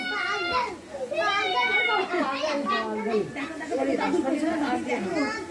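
Children's voices calling and chattering: a long high held call at the start, then quick excited back-and-forth calls.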